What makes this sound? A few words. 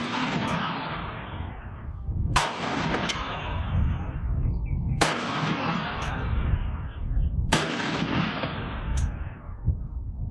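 rifle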